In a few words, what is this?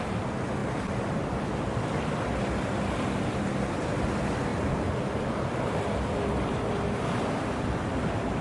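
waves and wind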